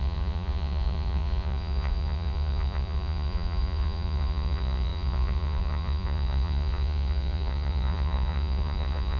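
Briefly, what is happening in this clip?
Robinson R66 helicopter cabin noise in flight: a loud, steady low rumble from the rotors with a high, steady whine from the turbine and drivetrain over it.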